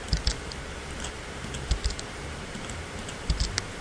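Computer mouse and keyboard clicks, single and in quick pairs, over a low steady hum. The sound cuts off abruptly to dead silence shortly before the end.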